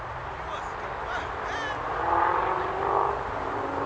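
Birds calling: short, high chirps in the first half, then two louder, harsher calls about two and three seconds in.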